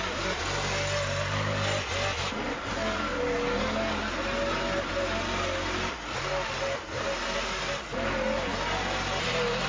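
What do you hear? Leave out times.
Gas-powered backpack leaf blower running steadily, its engine pitch wobbling slightly as the throttle shifts.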